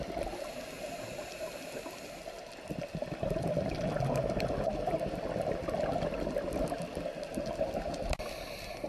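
Underwater sound of a scuba diver breathing through a regulator, with exhaled bubbles gurgling, heard through a camera housing; the bubbling grows louder about two and a half seconds in. A single sharp click comes near the end.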